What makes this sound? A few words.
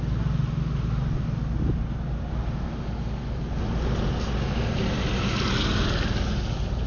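motorcycle engine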